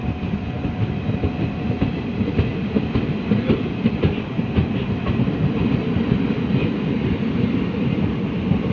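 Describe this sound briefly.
Passenger coaches of a departing express train rolling past on the track: a steady rumble of wheels on rail with a clickety-clack of the wheels.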